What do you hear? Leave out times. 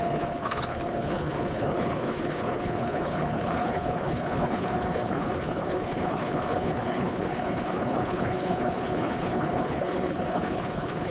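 Detroit Diesel Series 60 inline-six diesel of an MCI D4500 coach idling steadily, with a steady high whine held over the engine note.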